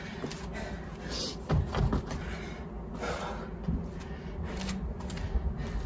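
A pair of hex dumbbells set down on the ground: two heavy thumps close together about one and a half seconds in, followed by a few light knocks and scuffs.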